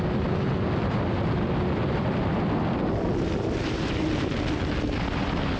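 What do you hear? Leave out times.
Honda CBR1000 inline-four engine under way, its pitch rising and falling as the throttle opens and eases off.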